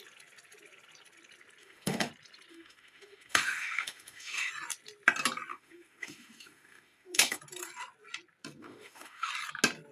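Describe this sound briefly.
Tomato purée being stirred into hot oil and onions in a stainless-steel pot with a metal spoon.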